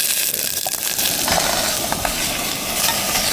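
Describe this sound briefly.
Crumbled tofu sizzling in a little olive oil in a small camping pot on a canister stove, a steady hiss with a few sharp clicks as it is stirred.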